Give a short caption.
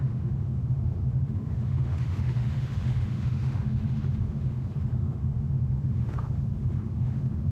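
Small waves lapping on a sandy shore.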